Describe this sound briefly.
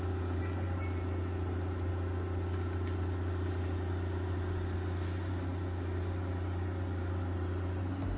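Komatsu hydraulic excavator's diesel engine running steadily, a deep even hum, as the machine works its bucket through brush.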